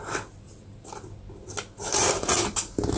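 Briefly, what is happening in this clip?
Cardboard box being cut and opened by hand: short scratchy bursts of a knife on packing tape and hands scraping the cardboard.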